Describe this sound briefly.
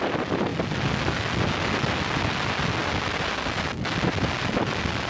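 Wind buffeting the camera's microphone: a loud, steady noise that briefly drops away a few times.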